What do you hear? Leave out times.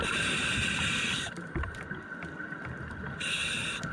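A scuba diver breathing underwater through an open-circuit regulator.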